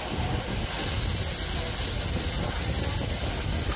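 Steam locomotive E.P. Ripley venting steam as it pulls away from the station: a steady hiss that grows louder about a second in, over a low rumble of the moving train.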